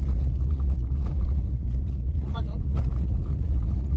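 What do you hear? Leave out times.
Steady low road and wind rumble inside a moving vehicle travelling along a road.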